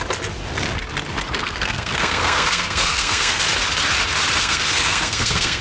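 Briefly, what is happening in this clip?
Aluminium foil being pulled off the roll from its box and torn off, the sheet crinkling and crackling with many sharp little clicks as it is handled.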